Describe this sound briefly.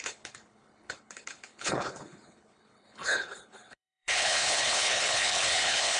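A few scattered knocks and thumps.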